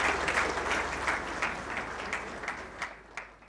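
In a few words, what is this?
applause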